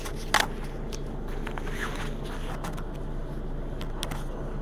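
Mercedes-Benz Citaro city bus's diesel engine idling steadily at a standstill, with a sharp click about half a second in and a few fainter ticks.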